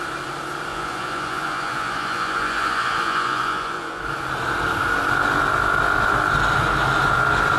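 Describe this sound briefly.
Motorcycle engine running at a steady cruise with wind rushing over the camera microphone while riding.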